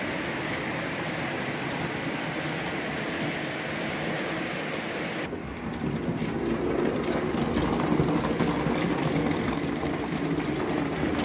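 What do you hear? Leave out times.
Märklin model trains running on the layout: a steady whir and rattle of small motors and wheels over track and points.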